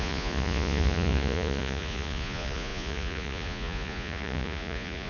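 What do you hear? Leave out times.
Traffic on a rain-wet street: an even hiss of tyres on wet pavement over a low rumble, fading gradually.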